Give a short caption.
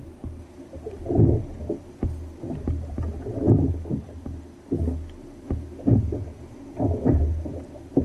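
Small waves slapping and knocking against the hull of a sit-on-top fishing kayak.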